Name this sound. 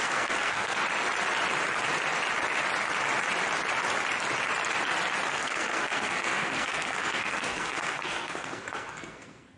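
applause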